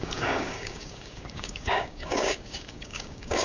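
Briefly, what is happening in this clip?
A person eating braised sheep's head up close: chewing and biting the meat in irregular bursts, with wet tearing and squelching as gloved hands pull it off the bone.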